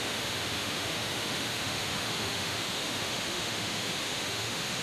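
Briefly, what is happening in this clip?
Petrol-engine-driven coffee huller running while hulling dry parchment coffee beans: a loud, steady rushing noise that never lets up.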